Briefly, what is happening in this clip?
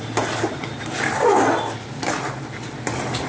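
Steel spoon and ladle stirring and scraping thick rava kesari around a steel kadai, with metal clinks against the pan.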